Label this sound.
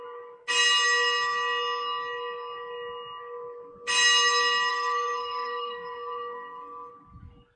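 bell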